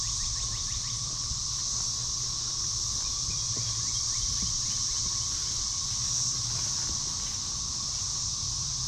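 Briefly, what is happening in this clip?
Chorus of Brood XIX 13-year periodic cicadas in the trees.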